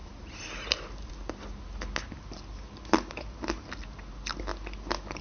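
Close-up mouth sounds of chewing a bite of a chocolate-coated Magnum ice cream bar, with scattered sharp crackles as the chocolate shell breaks up.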